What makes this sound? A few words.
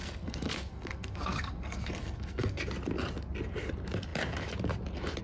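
packing tape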